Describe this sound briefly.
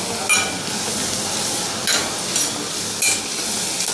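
Aloo masala puri deep-frying in hot oil in a stainless steel kadhai, with a steady sizzle. Irregular sharp clinks and scrapes of a metal spoon against the steel pan come as the puri is moved and turned in the oil.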